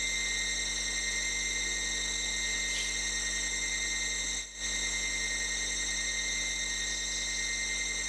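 Steady electrical hum and hiss with several high, steady whining tones, dropping out briefly about four and a half seconds in.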